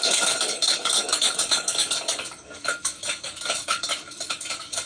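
Four hard-boiled eggs rattling and knocking against the sides of a drained stainless steel saucepan as it is shaken hard by hand, a rapid clattering that cracks the shells so they will peel off easily.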